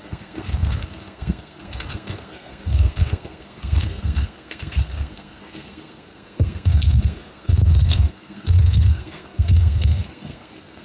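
Crispy deep-fried chicken coating crackling and crunching as a fork presses and breaks into it, in a run of short crunches, each with a dull low thump. The crunches come closer together and louder in the second half.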